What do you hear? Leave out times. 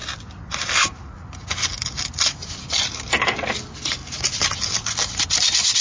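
Sandpaper rubbed by hand over rusty metal, cleaning rust off the ignition coil and flywheel magnet faces of a riding mower engine.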